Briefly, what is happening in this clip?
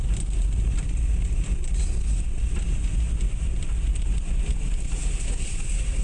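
Suzuki kei truck driving along a rough dirt track, heard from inside the cab: a steady, loud rumble of the engine and the tyres on the uneven surface, with a few light knocks and rattles.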